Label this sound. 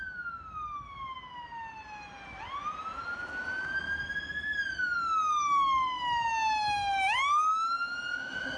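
siren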